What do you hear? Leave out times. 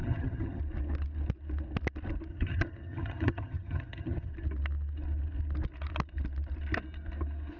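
Surly Ice Cream Truck fatbike on 4.8-inch Knard tyres rolling over a rough dirt trail, heard through a handlebar-mounted camera: a steady low rumble with frequent knocks and rattles as the bike goes over rocks and roots.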